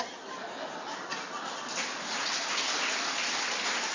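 Theatre audience applauding, a big, dense round of clapping that swells fuller about two seconds in.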